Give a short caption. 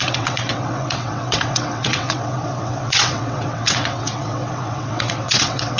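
Typing on a computer keyboard.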